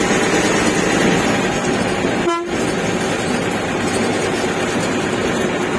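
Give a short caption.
Bus engine and road noise heard from inside a moving bus in town traffic, with vehicle horns honking.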